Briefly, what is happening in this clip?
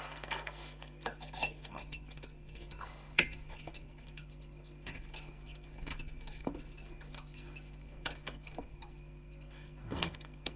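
A 120 mm fan and its clips being fitted to a CPU tower heatsink: many small plastic and metal clicks and taps.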